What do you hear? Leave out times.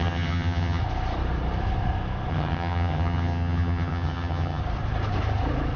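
Motorcycle engine running continuously under way, its revs rising and falling a little.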